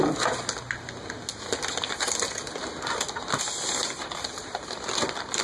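Clear plastic packaging bag crinkling and rustling in the hands, in many small irregular crackles, after a sharp knock right at the start.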